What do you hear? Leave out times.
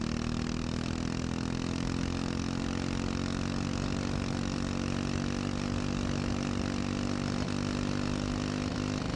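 Briggs & Stratton LO206 single-cylinder four-stroke kart engine at race pace, heard onboard.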